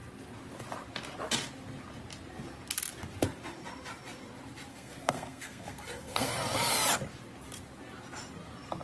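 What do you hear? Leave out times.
DongCheng cordless drill-driver driving screws into a metal drawer lock plate in several short bursts, its motor whine rising and falling in pitch as each screw runs in. Small clicks and knocks come between the bursts.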